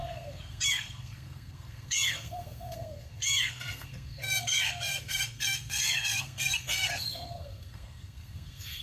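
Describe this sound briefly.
Red-breasted parakeets calling: short, harsh squawks that drop in pitch, some single and some in quick bunches, over a steady low hum.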